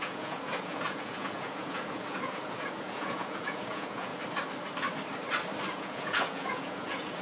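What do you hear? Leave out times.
Treadmill motor and belt running steadily under the footsteps of a person and a large dog walking together, with many short clicks and taps from their steps.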